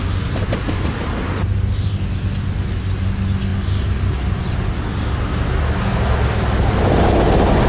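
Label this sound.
motor hum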